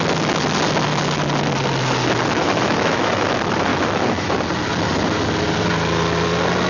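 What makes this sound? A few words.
motorcycle engine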